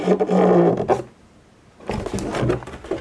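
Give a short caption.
Cardboard and plastic packaging scraping and rustling as boxed models are handled and slid against a cardboard box.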